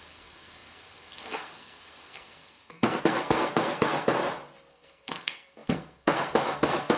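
White-faced mallet tapping the folded end of a leather leash against a stone block, flattening the fold: quick strikes about five a second that begin about two and a half seconds in, pause briefly near the middle, then resume.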